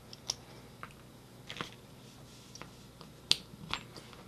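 Light clicks and ticks of small metal gun parts as the trigger spring and connector are worked off a Glock 17 trigger assembly with a punch. The clicks are scattered and irregular, with a sharper one about three and a half seconds in and another near the end.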